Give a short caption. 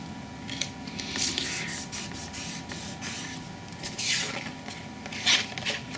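Sheets of thin Metcalfe modelling card being handled, sliding and rubbing against each other and against a cutting mat.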